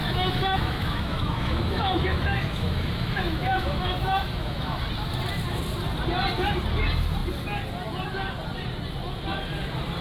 Zhenbei St., Qingshui Dist. - vendors selling sound
Market vendors selling sound
Taichung City, Taiwan